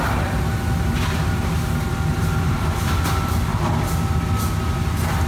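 Commercial kitchen background: a steady low ventilation hum, with short clatters and clinks of metal trays and utensils every second or so.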